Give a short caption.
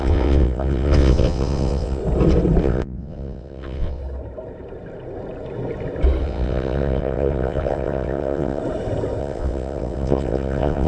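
Underwater recording of scuba divers' regulators, with exhaled bubbles rushing out in a few hissing bursts over a steady low rumble.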